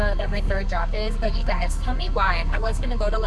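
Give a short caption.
A woman talking inside a semi-truck cab over the low rumble of the truck's diesel engine.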